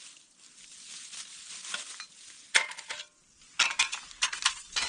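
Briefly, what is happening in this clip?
Clattering of handled objects.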